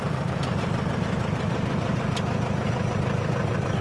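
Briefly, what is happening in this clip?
A small tipper truck's engine running as the truck reverses and manoeuvres across grass.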